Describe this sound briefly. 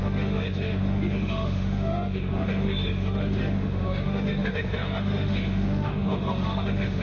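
River boat engine running under way, a steady low drone with water and wind noise.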